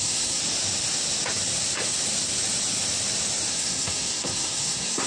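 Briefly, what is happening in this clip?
Steady outdoor hiss with a bright high band running throughout, broken by scattered sharp knocks and clicks from hands-on work around a bamboo chicken coop.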